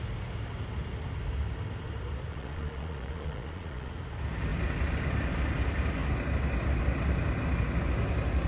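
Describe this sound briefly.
Heavy truck tractor's diesel engine running under load as it tows a house on a trailer.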